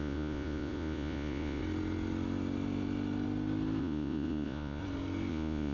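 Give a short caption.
Motorcycle engine under way.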